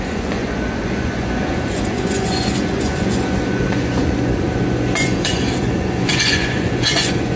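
Quartz boat of silicon wafers clinking against the quartz furnace tube as it is loaded: a few sharp glassy clinks in the second half, over a steady low hum.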